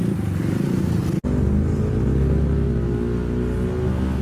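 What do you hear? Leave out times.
Motorcycle engines running close by, a loud low drone whose pitch drifts slowly.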